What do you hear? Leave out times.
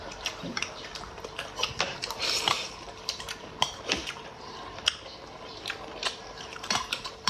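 A plastic spoon and chopsticks clicking and scraping against a plastic hot-pot bowl while food is picked out: scattered, irregular light clicks, over a faint steady hum.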